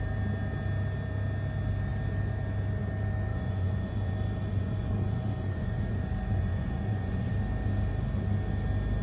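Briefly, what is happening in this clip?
Steady loud cabin noise of a helicopter in flight: a deep, even drone with several steady whining tones above it.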